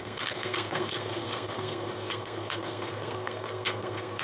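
Chicken pieces frying in curry paste in a steel wok: irregular crackles and clicks, several a second, over a faint steady hum.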